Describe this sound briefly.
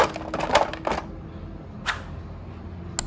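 Plastic toy trucks clicking and clattering as they are handled and knocked against each other.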